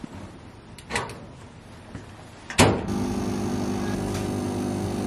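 A few faint knocks, then about three seconds in a sharp click as an automatic coffee machine starts dispensing, its pump running with a steady hum while coffee streams into a paper cup.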